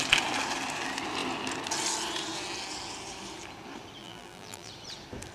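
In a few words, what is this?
BMX bike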